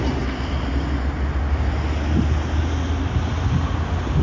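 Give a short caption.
Road vehicle engines running.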